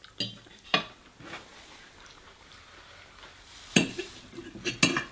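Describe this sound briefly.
Forks clinking and scraping on dinner plates as people eat spaghetti.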